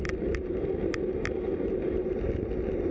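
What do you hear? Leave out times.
Loud, steady wind noise buffeting a GoPro action camera's microphone on a road bicycle at racing speed, with road rumble underneath.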